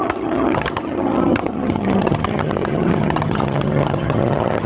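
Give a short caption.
Irregular small-arms blank fire, rifles and machine guns, with many sharp shots in quick, uneven succession over a lower continuous drone.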